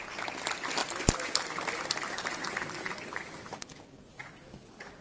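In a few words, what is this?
applause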